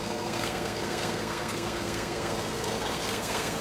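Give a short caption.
A motorboat's engine running at a steady pitch, heard from on board, with the rush of water and wind as the boat moves.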